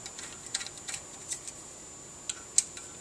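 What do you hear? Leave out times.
Irregular light metallic clicks of a T-handle hex wrench working the QLS locating bolts that hold a flange riser to a steel base plate.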